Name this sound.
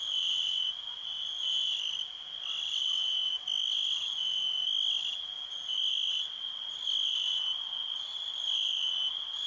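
cricket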